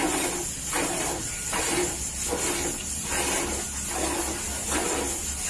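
Hand-milking a cow: streams of milk squirting into a bucket in a steady rhythm, about two squirts a second.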